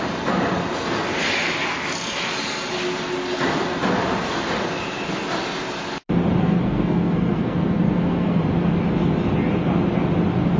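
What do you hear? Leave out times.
Metal-spinning lathe turning a sheet-metal bowl while a hand-held spinning tool presses against it: a continuous rough rasp with shifting scrapes.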